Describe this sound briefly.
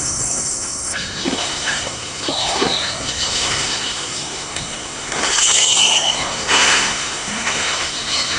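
Birds calling outdoors.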